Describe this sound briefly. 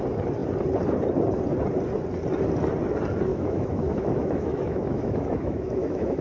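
Steady rushing of wind on the microphone aboard a moving ship, with a faint steady hum underneath.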